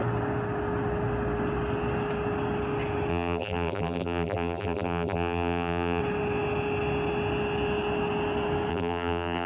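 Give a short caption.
Fire engine's diesel engine running steadily as the truck rolls out of the station bay, a constant drone with a few short sharp sounds scattered through it.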